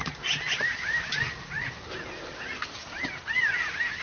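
Birds calling: a quick run of short, arching chirps, several a second, with a few sharp clicks in the first second and a half.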